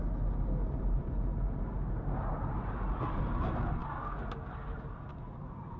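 Steady low rumble of a car's engine and tyres heard from inside the cabin on a dashcam, with a brighter, louder swell about two and a half to four and a half seconds in and a few sharp clicks.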